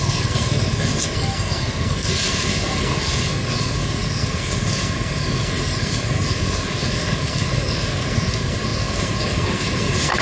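Forest ambience: a bird repeats a short, high, falling chirp a little under twice a second, with an occasional lower whistled note, over a steady low rumble. A single sharp click near the end.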